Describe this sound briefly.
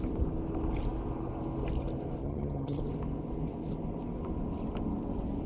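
Small water slaps and drips against a fishing kayak's hull over a low steady hum.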